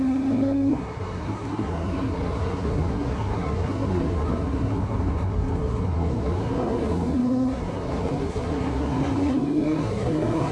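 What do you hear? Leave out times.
Porsche 911 flat-six engine heard from inside the cabin, revving up and down as the car is driven hard through gear changes and corners, over steady road and wind noise. The engine note rises and falls many times.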